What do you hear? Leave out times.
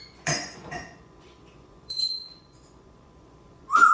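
African grey parrot whistling.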